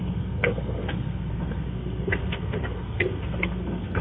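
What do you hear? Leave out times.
Chickens in a coop heard faintly: scattered soft clucks and short clicks.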